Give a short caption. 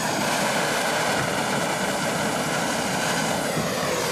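Handheld gas torch burning with a steady loud rushing hiss as it heats a copper battery-cable lug for soldering.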